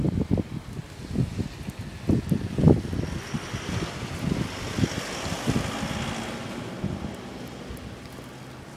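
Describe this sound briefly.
Wind buffeting a phone's microphone in irregular low gusts.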